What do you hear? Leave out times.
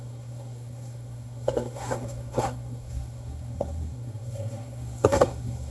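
Cotton macrame cord being handled and pulled through knots on a clipboard: soft rustling and a few short scratchy brushes.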